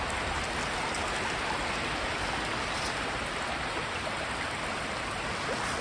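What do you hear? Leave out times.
A shallow brook babbling over rocks: a steady, even rush of running water.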